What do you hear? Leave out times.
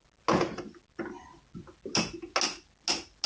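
Rotary speed-selector knob of a Havells Stilus mixer grinder being turned by hand, clicking through its detent positions with the motor off.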